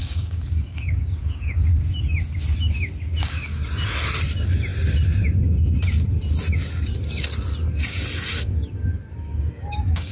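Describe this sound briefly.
Outdoor field ambience: many short, falling bird chirps over a steady low rumble, with a few brief rustles now and then.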